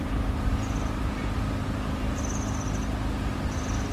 Au bord de la piste cyclable près du Sierroz un serin cini solitaire, bruits de travaux, quelques passants.